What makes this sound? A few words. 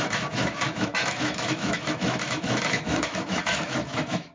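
hand saw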